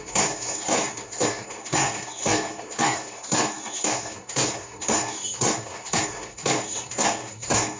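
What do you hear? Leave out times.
Mechanical power hammer forging a red-hot steel spade blank.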